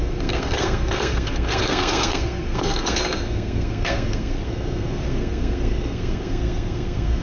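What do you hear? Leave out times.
Metal tools or parts clinking and rattling as they are handled.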